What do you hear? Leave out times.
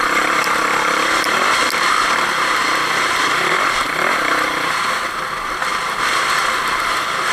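Honda dirt bike engine heard from on board, revving up and down as it is ridden over rough, rocky single-track, with sharp clatters of rocks and the bike's chassis now and then.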